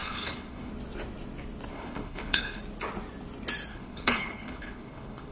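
Metal spoon clinking and scraping against a ceramic plate: about half a dozen separate sharp strikes, each with a brief ringing.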